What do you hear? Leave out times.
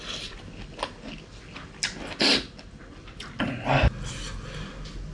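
A person eating spicy instant noodles with a fork: scattered short slurps, chewing and sharp sniffs, with occasional small clinks of the fork on the plate.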